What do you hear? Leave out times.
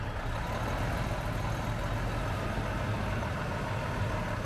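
Heavy diesel truck engine idling steadily, a low, even drone.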